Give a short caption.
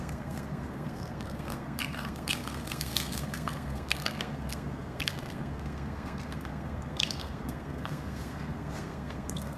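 A person chewing and biting food close to the microphone: irregular small wet clicks and crunches, with a steady low hum underneath.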